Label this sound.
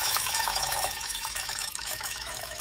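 pouring water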